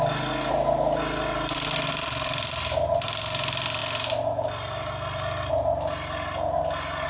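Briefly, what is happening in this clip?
Electric gear motors of a Huina radio-controlled excavator whining steadily as the arm and bucket work, with short hissing rushes of sand being scraped and poured.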